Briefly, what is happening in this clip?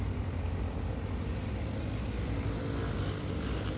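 Engines of small race cars running on a dirt oval track, heard as a loud, steady drone.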